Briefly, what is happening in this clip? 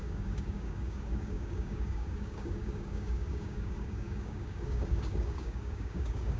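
Steady low rumble of a moving passenger train heard from inside the coach, its wheels running over the rails, with a few faint clicks over it.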